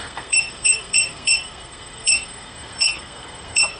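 GoPro HD HERO camera beeping as its front mode button is pressed to step through the menu: seven short, high beeps, four in quick succession and then three more spaced out.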